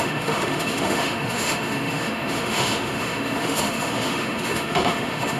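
A wide brush spreading hot hide glue across a wooden panel, with soft scratchy, sticky brushing strokes and one sharp tap about four and a half seconds in.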